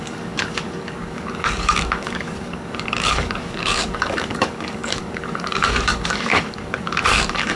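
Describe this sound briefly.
Paper handling at a desk: a glue tape runner rolled across the back of a card and the card pressed and rubbed onto a journal page. Short swishes mixed with scattered sharp clicks and taps.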